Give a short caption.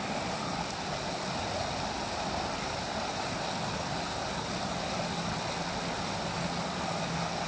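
Steady rush of flowing water.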